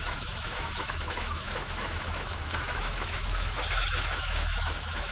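Raw plantain vada patties sizzling in hot oil in a pan, a steady frying hiss that grows a little louder about four seconds in as a second patty goes into the oil.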